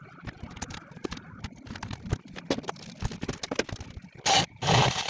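Plastic casing of an old compo cassette radio being handled and fitted together, with scattered light clicks and knocks. About four and a half seconds in, a loud, even rushing noise starts abruptly.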